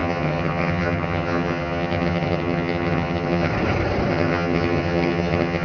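Electroputere 060-DA (ST43) diesel-electric locomotive's Sulzer V12 diesel engine running steadily under power while hauling a freight train.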